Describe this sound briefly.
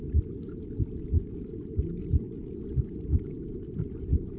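Muffled, deep relaxation sound track.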